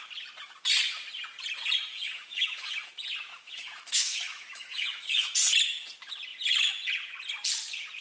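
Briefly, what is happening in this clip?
Pet budgerigars warbling and chattering without a break, laced with frequent sharp chirps and squawks.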